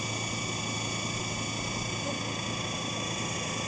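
Homemade electric outboard running steadily under way: a half-inch electric drill motor driving an old outboard's lower unit and propeller. It gives a steady hum with even, unchanging tones, mixed with the rush of water past the boat.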